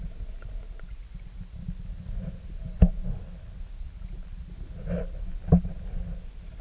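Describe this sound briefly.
Underwater sound picked up by a submerged camera: a low rumble of water moving against the camera that comes and goes, with scattered sharp clicks and knocks.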